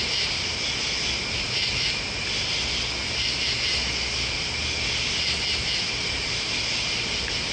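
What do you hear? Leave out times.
A chorus of crickets and other night insects chirring steadily.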